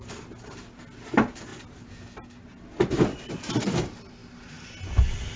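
A few soft knocks and scrapes of shrink-wrapped cardboard trading-card boxes being handled, about one and a half seconds in, around three to four seconds in, and again near the end.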